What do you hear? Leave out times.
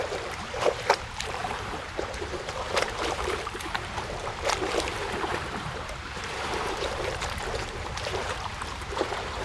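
Water lapping and splashing in an uneven wash of small splashes, with a few louder surges.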